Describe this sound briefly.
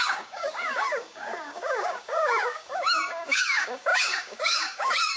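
Several 13-day-old flat-coated retriever puppies crying and yelping over one another without pause, a din of short high calls that rise and fall in pitch.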